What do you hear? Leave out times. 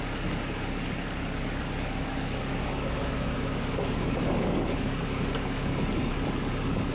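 Diesel engine of a JCB Midi CX compact backhoe loader idling steadily.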